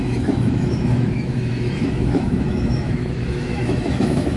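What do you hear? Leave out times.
Double-stack intermodal container train rolling past: a steady loud rumble and clatter of the well cars' wheels over the rails, with a faint high wheel squeal.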